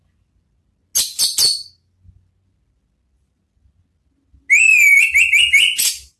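Orange-headed thrush (anis merah) calling: three short, harsh high notes about a second in, then a rapid run of about eight whistled notes that ends in a harsh rasping note near the end.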